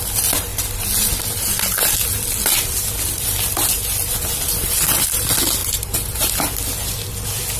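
Plastic bubble-wrap parcel packaging being pulled and torn open by hand, crinkling with irregular sharp crackles and snaps.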